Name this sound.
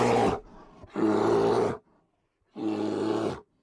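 polar bear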